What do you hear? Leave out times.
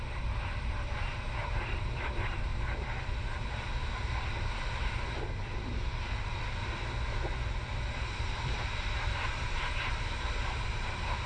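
Steady wind noise and hiss on an outdoor microphone, with a constant low rumble underneath.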